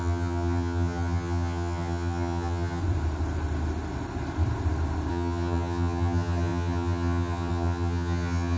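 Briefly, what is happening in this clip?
A 28-ton truck crane's diesel engine running steadily during a lift, a low rumble that swells and eases unevenly.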